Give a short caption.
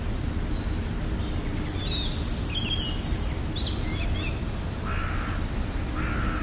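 Small birds chirping in the trees, many short high calls scattered throughout.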